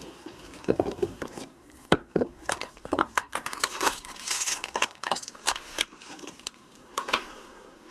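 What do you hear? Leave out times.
Clay blocks knocking and clinking against one another as they are picked up and shifted by hand.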